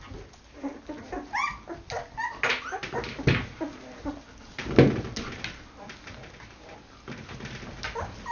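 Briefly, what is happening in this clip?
A litter of 13-day-old golden retriever puppies whimpering and squealing, many short high squeaks overlapping one another.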